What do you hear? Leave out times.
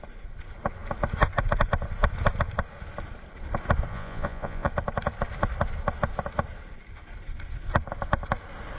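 Mountain bike rattling and clattering over a rough dirt trail on a fast descent, with a steady low rumble underneath.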